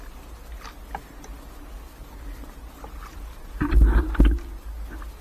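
Trammel net being hauled and picked over the side of a small boat: scattered light clicks and knocks, with a loud cluster of thumps about three and a half seconds in.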